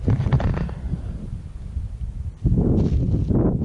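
Wind rumbling on an action camera's microphone, with a few knocks in the first second and a louder gust about three seconds in.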